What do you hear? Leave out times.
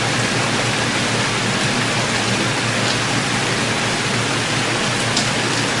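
Steady hiss of background noise, with a few faint clicks.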